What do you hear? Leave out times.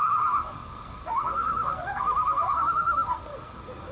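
Common loons calling: rapid, wavering tremolo calls in several bouts, with short rising and falling notes between them.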